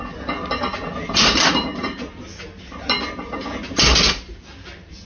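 A loaded barbell with bumper plates set down on a lifting platform twice, about two and a half seconds apart, each touchdown a sharp clank of bar and plates between deadlift reps.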